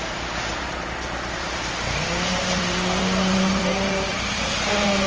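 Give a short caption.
Concrete pour machinery running steadily with a low pulsing rumble from the concrete pump.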